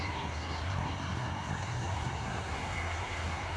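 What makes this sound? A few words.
model airplane engine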